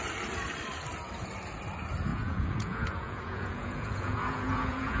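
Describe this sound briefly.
Traxxas TRX-4 RC crawler driving over loose gravel: its electric motor and gears whine, rising and falling in pitch with the throttle, over the crunch of its tyres on the stones.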